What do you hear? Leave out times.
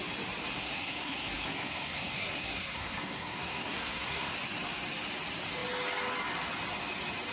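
A JX-3 high shear mixer's head is raised out of a stainless pot of liquid by its lifting system, with a steady mechanical hum and hiss.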